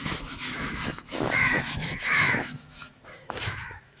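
A felt whiteboard eraser wiped across a whiteboard in a run of soft rubbing strokes, two of them louder around the middle.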